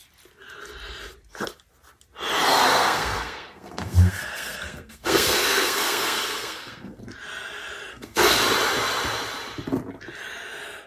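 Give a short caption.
A latex balloon being blown up by mouth.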